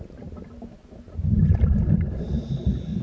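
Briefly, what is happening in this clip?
Scuba diver's exhaled air bubbles from the regulator, heard underwater.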